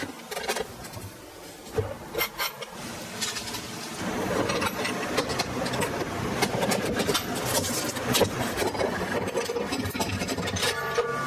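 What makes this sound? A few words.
thickness planer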